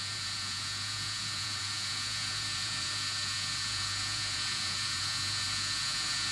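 CNC profile grinder's wheel dry-grinding a carbide brazed cutter, a steady high grinding hiss over a low hum.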